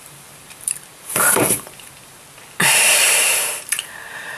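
A woman's breathing between sentences: a quick noisy breath with a mouth click about one and a half seconds in, then a long breath lasting about a second that fades away.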